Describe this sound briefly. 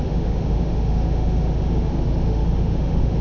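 Steady low road and engine rumble inside a vehicle's cabin while driving at highway speed.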